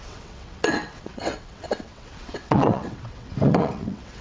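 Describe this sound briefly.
Glass jars, bottles and pots clinking and knocking as they are picked up and set down on a counter, in irregular handling noises, some with a short ringing tone.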